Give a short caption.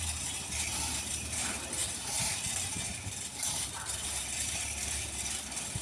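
Steady low hum of heavy machinery with scattered metal clinks and knocks, as a crane-slung ship's propeller shaft is handled into place for installation.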